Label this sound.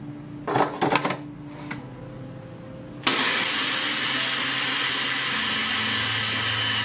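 food processor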